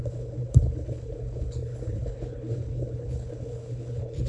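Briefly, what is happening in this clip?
Small plastic LEGO pieces being handled and fitted together: faint clicks and rubbing.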